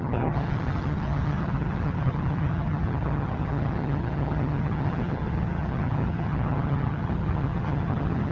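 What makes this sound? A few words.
road traffic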